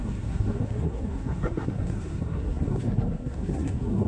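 Wind buffeting the microphone: a loud, steady low rumble. Faint voices are heard briefly around the middle.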